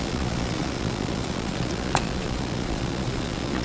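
Two faint, sharp clicks about two seconds apart over a steady low hiss. They come from an Allen key on the Allen screws of a Brother RH-9800 buttonhole sewing machine as the screws are tightened to fix the needle bar height.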